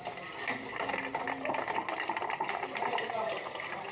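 Metal spoon stirring a cold drink in a tall glass, making light, irregular clinks and taps against the glass a few times a second.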